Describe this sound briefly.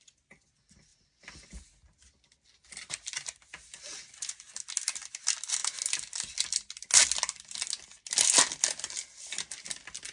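Trading cards handled and set down on a table, with light clicks and rustles.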